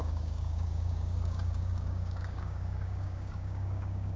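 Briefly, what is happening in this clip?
Diesel-electric locomotive hauling a train.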